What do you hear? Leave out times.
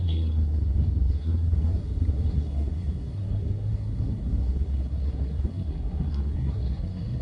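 Low, steady rumble of a car's engine and tyres on the road, heard from inside the cabin while driving.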